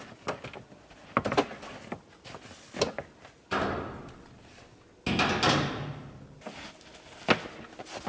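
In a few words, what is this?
welding equipment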